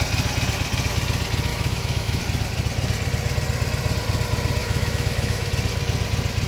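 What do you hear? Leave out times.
2016 Harley-Davidson touring motorcycle's V-twin engine idling steadily, with a rapid low pulsing exhaust beat.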